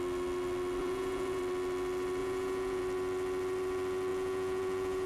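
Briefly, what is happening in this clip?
2021 Kawasaki Ninja ZX-6R's 636 cc inline-four engine running on its stock exhaust at a steady highway cruise.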